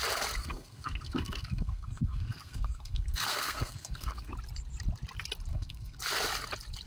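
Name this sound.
water pouring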